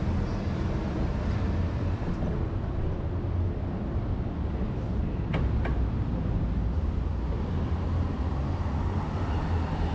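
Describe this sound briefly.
Road traffic: a steady low rumble of passing cars and other motor vehicles.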